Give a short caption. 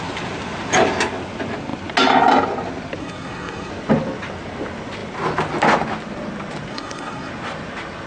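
Hard objects being handled.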